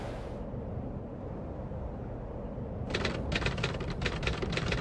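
Low background noise, then about halfway a rapid, irregular run of sharp clicks lasting about three seconds.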